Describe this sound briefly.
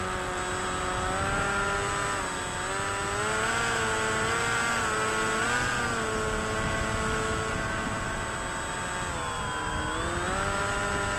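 Electric motor and propeller of a small RC plane, heard from its onboard camera.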